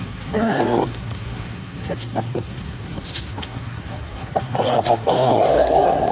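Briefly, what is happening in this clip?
Chickens calling.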